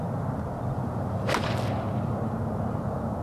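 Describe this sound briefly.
Golf club striking the ball on a full swing from the tee.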